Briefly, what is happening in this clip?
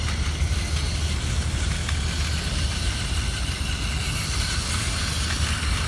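Steady low rumble of road traffic.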